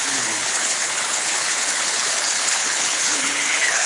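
A stream rushing over rocks, making a steady, even sound of running water.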